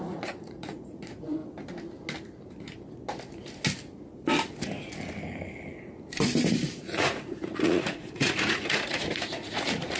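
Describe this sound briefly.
A computer keyboard being pulled apart by hand: scattered sharp plastic clicks and snaps.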